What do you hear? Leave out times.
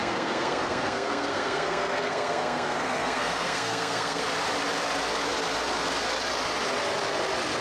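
A pack of dirt-track street stock race cars running together around the oval, their engines a steady, loud drone.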